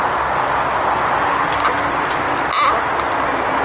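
Steady open-air background noise, broken about three-quarters of the way in by one short, loud, harsh cry.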